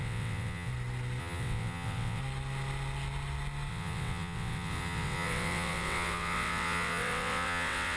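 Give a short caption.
Suzuki GSX-R1000 K7's inline-four engine heard onboard at a track pace: a steady low note.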